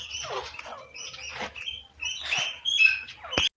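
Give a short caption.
Francolin giving a string of short, falling chirping calls, irregularly spaced.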